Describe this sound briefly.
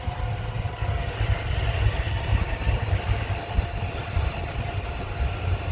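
Distant ICE high-speed train running past at speed: a steady rushing noise with a few faint steady tones. Wind buffets the microphone as a low, uneven rumble throughout.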